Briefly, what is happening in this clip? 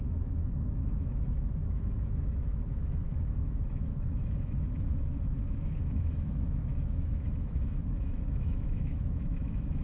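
Van driving along the road: a steady low rumble of engine, tyres and wind noise.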